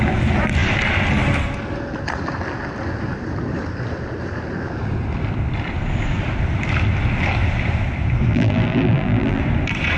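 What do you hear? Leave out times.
Ice hockey rink sounds: a steady low rumble with skate blades scraping the ice and a few sharp clacks of sticks and puck.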